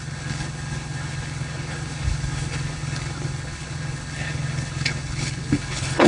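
A low steady hum, then a few sharp clinks of a utensil against a cooking pot near the end, the loudest about six seconds in.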